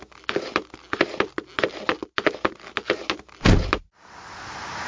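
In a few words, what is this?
footsteps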